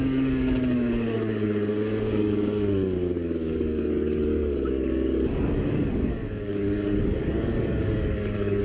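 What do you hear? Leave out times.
2001 Suzuki RM80's small two-stroke single-cylinder engine running under way, its pitch rising and falling with the throttle.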